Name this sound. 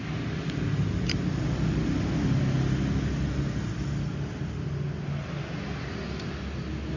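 lighter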